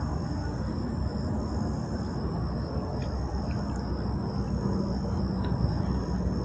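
Insects trilling in a steady, high-pitched drone over a low background rumble.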